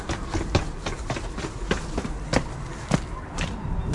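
Brisk footsteps of a person walking down outdoor stone steps and onto a gravel path, about two to three steps a second.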